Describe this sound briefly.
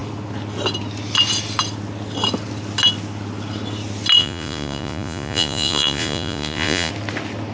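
Red clay bricks clinking against one another as they are lifted off a brick pile: a handful of sharp, ringing clinks.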